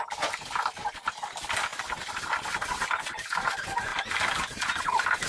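Hands mixing chopped bananas with rice bran and probiotic liquid in a plastic bucket: a dense, irregular crackle of small rustles and squishes as the feed mash is stirred and worked.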